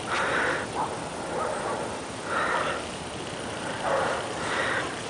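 Dry fallen leaves rustling and crunching several times, in short irregular spells, as something moves through a ground covered thickly with leaves.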